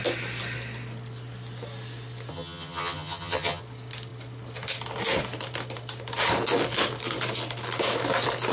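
Plastic clamshell packaging crinkling, crackling and snapping as it is bent and pried apart by hand, in a run of sharp clicks and cracks. It goes quieter for a second or two after the start, then gets busier.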